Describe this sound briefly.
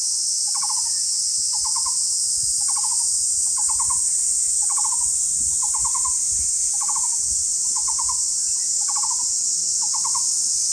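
A small owl calling.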